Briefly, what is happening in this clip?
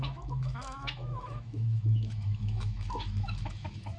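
Chickens clucking as they peck at a cut pumpkin.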